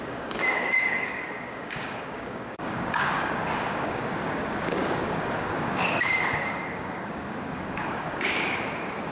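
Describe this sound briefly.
Batting practice in an indoor cage.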